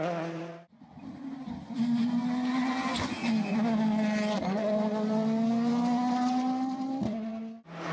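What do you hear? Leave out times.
Rally cars at full throttle, a Ford Fiesta rally car and a Citroën C4 WRC among them: engines revving hard, each climbing in pitch and dropping back at every gear change. Several separate passes.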